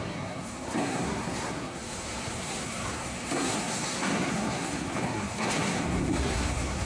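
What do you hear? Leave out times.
Heavy factory machinery running with a continuous rumble, broken by several sudden clanks at irregular intervals.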